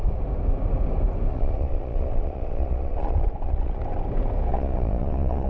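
BMW F700GS motorcycle ridden along a road: the engine runs under steady wind buffeting on the microphone, with one brief click about three seconds in.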